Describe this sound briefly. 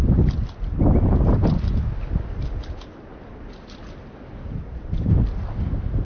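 Gusty wind buffeting the microphone.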